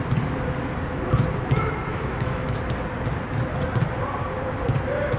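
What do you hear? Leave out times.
Footballs being passed, heard as faint, irregular kicks over a steady low rumble of wind on the microphone, with a few brief distant calls.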